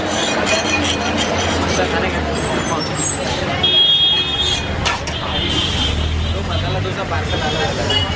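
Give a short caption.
Busy street-stall ambience: people talking and road traffic running without a break.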